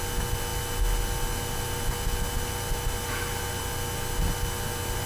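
Steady electrical hum, with a few faint low bumps.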